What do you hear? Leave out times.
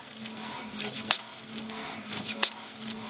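Automatic doypack pouch packing machine running.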